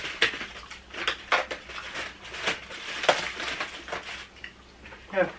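Cardboard Cadbury Dairy Milk advent calendars being handled and their doors pushed open, giving irregular crackles, snaps and rustles of card and plastic packaging.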